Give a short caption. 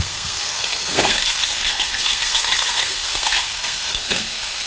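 Vegetables sizzling in hot oil in a stainless steel saucepan as they are tossed and stirred with a metal spoon, which clinks and scrapes against the pan a few times.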